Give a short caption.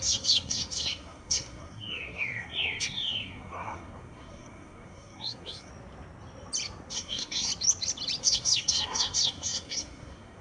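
Male double-collared seedeater (coleiro) singing in its cage.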